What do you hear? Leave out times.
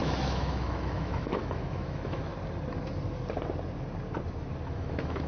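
Steady low rumble of a vehicle running, with scattered light clicks and knocks and a faint steady high whine.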